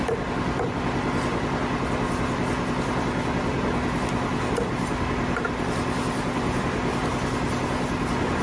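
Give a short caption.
Meat cleaver chopping chicken on a thick wooden chopping block.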